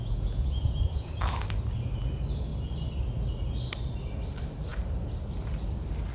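Woodland birds singing: thin, high whistled notes held at several pitches, over a low steady rumble.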